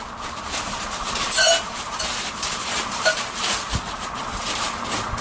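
Plastic bag crinkling and rustling as it is shaken over a baking pan, over a steady background hum. A short, sharper sound stands out about one and a half seconds in, and a smaller one a little later.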